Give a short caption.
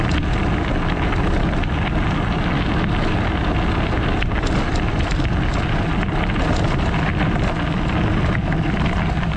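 Mountain bike rolling down a loose gravel track: a steady crunching hiss of knobby tyres on stones, flecked with small clicks and rattles, mixed with wind rumbling on the camera microphone.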